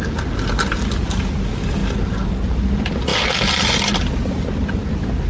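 A person biting into and chewing a hot breakfast sandwich, quietly, over a low steady hum inside a car. About three seconds in comes a brief rustling burst that is the loudest sound.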